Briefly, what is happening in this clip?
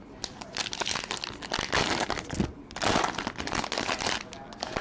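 Trading cards being handled with scattered light clicks and slides.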